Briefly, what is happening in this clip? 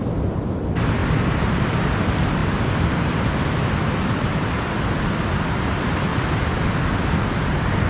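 Steady wash of ocean surf on a beach, with wind buffeting the microphone.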